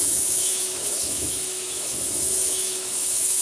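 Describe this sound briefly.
Numatic Henry canister vacuum cleaner running steadily with a constant motor hum, its floor tool sucking up a pile of sand and dirt from carpet. The suction hiss swells and fades with each push and pull of the tool, with occasional sharp ticks.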